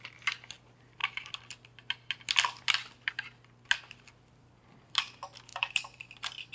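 Peak Design Travel Tripod's carbon-fibre legs being collapsed: the leg cam locks are flipped open and the leg sections slid in, giving a string of irregular light clicks and clacks.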